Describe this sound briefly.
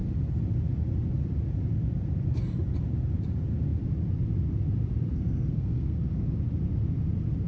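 Steady low rumble of jet engine and airflow noise inside an airliner's cabin during the climb after takeoff.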